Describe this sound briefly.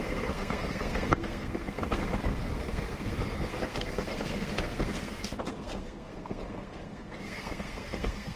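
YT mountain bike rolling fast down a rough dirt singletrack. The tyres rumble over dirt and stones and the bike rattles, with sharp knocks from hits on rocks.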